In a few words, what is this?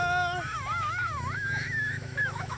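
snowmobile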